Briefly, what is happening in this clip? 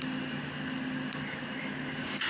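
Elevator controller relays clicking in the relay cabinet.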